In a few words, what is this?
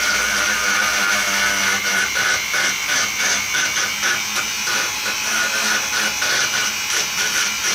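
rotary tool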